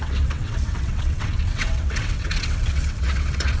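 Store background noise: a steady low hum with faint scattered ticks and clicks.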